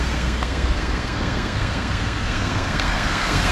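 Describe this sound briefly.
City street traffic: a steady rumble of cars.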